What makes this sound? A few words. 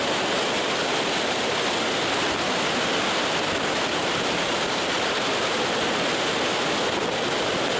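wind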